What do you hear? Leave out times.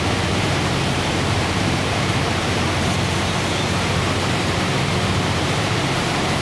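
Steady rushing and splashing of a steamboat's stern paddlewheel churning river water, mixed with the running of its compound steam engine.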